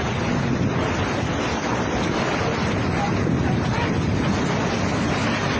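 Typhoon wind and heavy rain: a steady wash of noise, with gusts buffeting the microphone.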